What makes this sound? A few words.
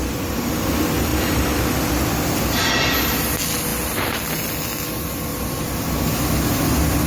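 machinery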